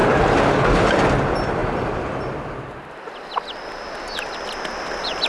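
A bus's engine and the crunch of its tyres on a dirt road fade away as it drives off. This leaves a quiet outdoor background of small birds chirping in short, falling notes over a steady, high-pitched whine.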